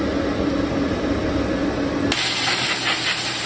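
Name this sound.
running water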